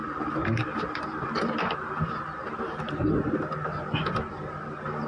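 Scattered light plastic clicks and taps as the ink-tube dampers are worked loose and unclipped from the printhead carriage of an Epson L3110 inkjet printer, over a faint steady hum.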